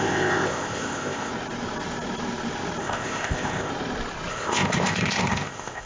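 Boat's outboard motor running steadily, its tone dropping away about half a second in, leaving the rush of water and wind. A few knocks and a short rattle near the end.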